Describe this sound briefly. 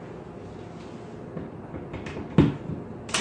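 DeWalt cordless drill running in short spurts to back out the screws of a wall phone jack plate.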